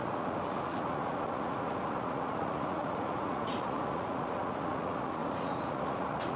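Steady cabin noise of an Airbus A380 in cruise, heard from a window seat: an even rush of airflow and the Rolls-Royce Trent 900 engines. There are a couple of faint clicks, one about three and a half seconds in and one near the end.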